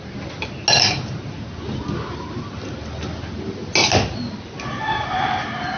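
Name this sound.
spoon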